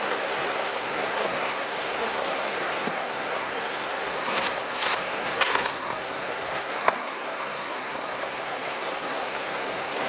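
Fast creek water rushing steadily over and through a flared aluminum sluice box set in the current, with a few brief sharp noises about halfway through.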